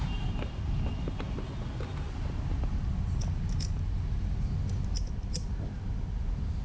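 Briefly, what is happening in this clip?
A steady low rumble of vehicle traffic, with scattered light clicks.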